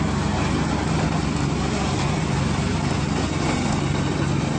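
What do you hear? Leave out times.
Remote-control slope mower running steadily as it works through tall dry grass: a constant engine hum with a few low tones under a haze of noise.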